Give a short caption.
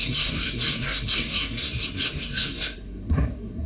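Blade of a carbon-steel Wakui Shirogami #2 gyuto being stroked back and forth on a wet Arashiyama #6000 water stone: steady, rhythmic scraping of steel on fine stone.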